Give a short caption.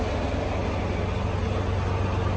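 A tractor-driven thresher running steadily, its drum, V-belts and pulleys turned from the Mahindra 475 DI tractor's diesel engine through the PTO shaft. The mix is an even mechanical din over a steady low hum.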